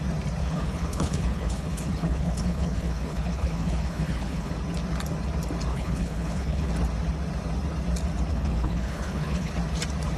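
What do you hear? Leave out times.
A boat's motor running steadily while trolling, a low even drone.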